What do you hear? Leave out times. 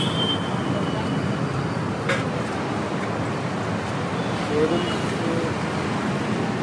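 Steady roadside traffic noise with background talk, broken now and then by sharp metallic clinks of steel ladles against steel pots and plates, some with a short ring.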